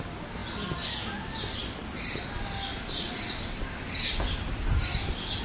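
Small birds chirping over and over, short high chirps in quick succession.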